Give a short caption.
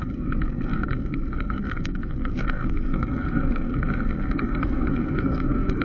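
Wind rush and road rumble picked up by a handlebar-mounted GoPro Hero3 on a moving road bike: a steady noise with frequent faint clicks from the bumpy ride.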